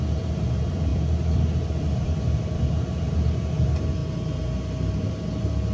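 Small fan running on a filament dry box, a steady thin whine over a low hum, pushing air through the box to dry the filament.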